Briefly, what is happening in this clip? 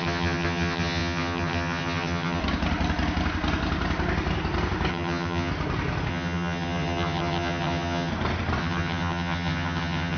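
A 2009 Harley-Davidson Sportster Nightster's 1200 cc air-cooled Evolution V-twin idling steadily through a Vance & Hines aftermarket exhaust.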